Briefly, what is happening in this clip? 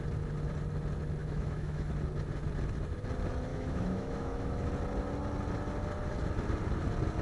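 Car driving at highway speed: steady engine and tyre-on-road rumble.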